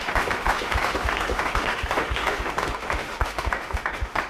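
Applause from a small audience, many hands clapping, tapering off near the end.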